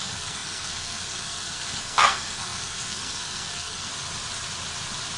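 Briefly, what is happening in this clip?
Chicken pieces frying in oil and their own juices in an aluminium pot, a steady sizzle throughout.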